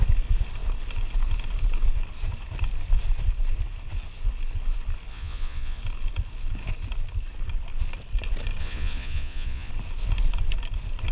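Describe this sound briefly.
Canyon Spectral mountain bike riding down rocky singletrack: tyres rolling over dirt and loose stones and the bike rattling, over a constant low rumble of trail vibration and wind on the camera.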